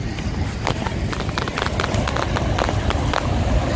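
Footsteps on dry grass and dirt: a series of light, irregular clicks over a low rumble.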